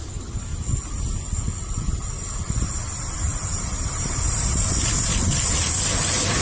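Wind buffeting a smartphone microphone beside a railway line, with a rushing noise that builds from about four and a half seconds in and is loud near the end, as a train approaches.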